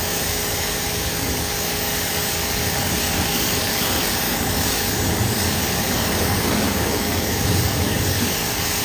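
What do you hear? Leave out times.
Pressure-washer wand spraying a steady fan of water onto a pickup's paint in a final rinse, over a steady machine hum.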